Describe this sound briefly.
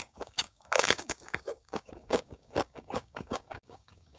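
A person chewing mouthfuls of spicy stir-fried chicken dakgalbi with melted cheese, a close, steady run of short clicky chewing sounds.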